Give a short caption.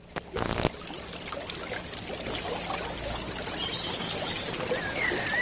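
A small creek running and splashing over rocks.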